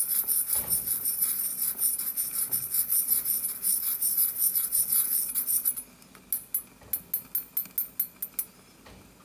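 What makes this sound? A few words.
spoon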